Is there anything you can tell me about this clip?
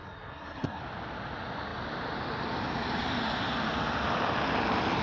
Soundscapes > Urban
cars driving past in rain
vehicle, car, engine